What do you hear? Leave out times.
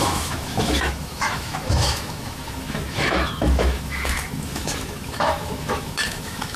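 A plastic spoon scraping and tapping on a ceramic plate and against small glass spice bowls, making irregular clinks and knocks.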